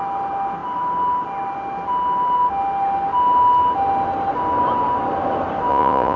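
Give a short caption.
Japanese ambulance siren.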